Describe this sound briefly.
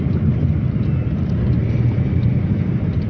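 Steady low rumble of a car driving along a road: engine and tyre noise heard from inside the moving car.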